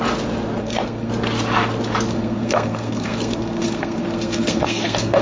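Scattered light clicks and rustles of hands handling chopped salad greens and a plastic container, over a faint steady hum.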